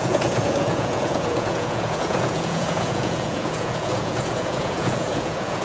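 Model railway train running along the track: a steady running noise with faint, irregular clicks.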